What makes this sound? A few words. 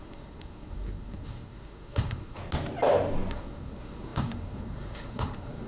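computer keyboard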